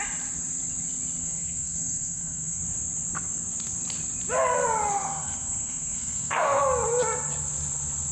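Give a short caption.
A beagle baying while hunting a deer.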